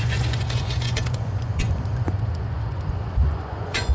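A shovel working hot coals out of a campfire: a few scattered clinks and knocks, with a sharp clack near the end, over a steady low hum.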